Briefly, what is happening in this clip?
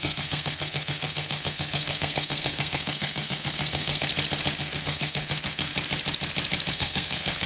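Stuart S50 single-cylinder model mill engine running steadily on compressed air at about 5 psi: a fast, even beat of exhaust pulses over a hiss of escaping air.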